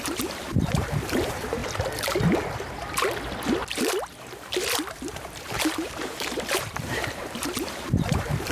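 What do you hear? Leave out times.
Shallow water lapping and splashing at the shore, with many irregular small splashes and clicks.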